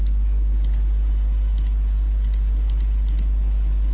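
Computer mouse clicking: a quick cluster of clicks at the start, then single clicks scattered through, over a steady low electrical hum.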